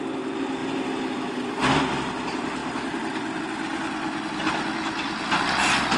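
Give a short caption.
Diesel farm tractor engines running steadily as tractors haul silage trailers.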